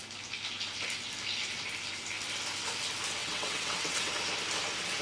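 Red wine poured into a hot frying pan of browned meatballs, hissing and crackling loudly on the hot fat as the pan is deglazed. The sizzle swells about a second or two in as more wine hits the pan.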